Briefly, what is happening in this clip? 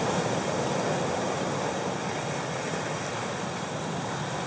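Pacific Ocean surf breaking over shoreline rocks: a continuous rush of waves and washing foam that swells and eases slowly as the waves come in.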